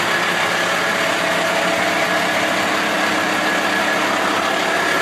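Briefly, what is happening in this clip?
VW T5 Transporter 4Motion's 2.5 TDI five-cylinder diesel engine running steadily, heard from beneath the van.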